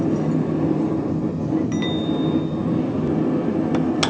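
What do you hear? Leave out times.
Small hand hammer striking hot iron on a small Viking-style stake anvil set in a stump, forging a nail.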